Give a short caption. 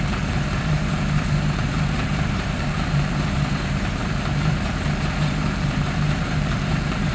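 Steady low mechanical hum with a hiss over it.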